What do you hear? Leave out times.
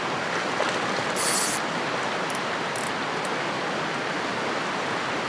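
Fast mountain river rushing over rocks and rapids, a steady even rush of white water.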